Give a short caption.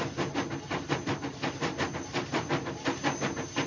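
Motorised LEGO model train running on plastic track: a steady motor hum with fast, even clicking of the wheels over the track joints.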